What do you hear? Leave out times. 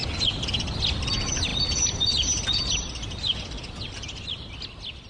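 A flock of small birds chirping, with many short, quick notes that slide downward in pitch and overlap one another, over steady low background noise.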